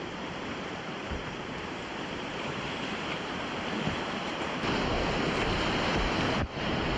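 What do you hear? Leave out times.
Rushing whitewater of river rapids, heard loud and close, with wind buffeting the microphone. The roar changes character abruptly several times.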